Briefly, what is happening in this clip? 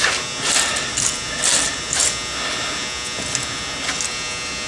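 Loose copper winding strands from a motor stator being picked off a workbench and tossed into a plastic bucket.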